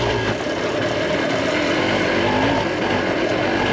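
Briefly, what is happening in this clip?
A vehicle engine running steadily.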